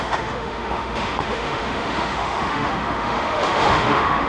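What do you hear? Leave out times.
Hockey skate blades scraping and carving on rink ice, over an echoing arena hum.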